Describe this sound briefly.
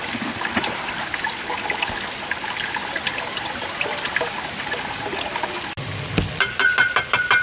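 Bricklaying with a steel trowel: mortar scraped and spread, and bricks knocked into place, giving scattered clicks and scrapes.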